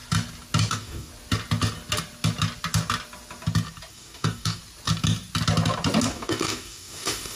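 Popcorn kernels popping in hot olive oil inside a covered pot with a glass lid: sharp, irregular pops a few times a second. This is the last stage of popping, just before the batch is done.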